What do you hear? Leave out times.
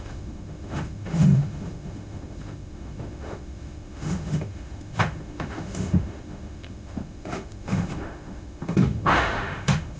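Irregular knocks and clunks of canvas dog cot frame parts being handled and fitted together during assembly.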